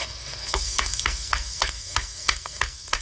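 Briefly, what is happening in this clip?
Batoning.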